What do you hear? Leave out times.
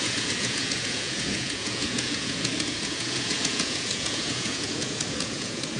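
TOMIX N-gauge Kintetsu 80000 series 'Hinotori' model train running on its track.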